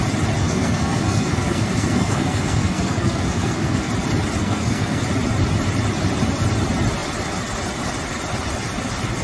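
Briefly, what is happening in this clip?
Small waterfall pouring over a rock ledge into a shallow pool.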